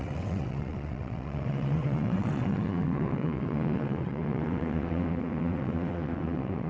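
City transit bus engine running close by, a steady low drone with road noise; the drone rises a little in pitch about one and a half seconds in and then holds steady.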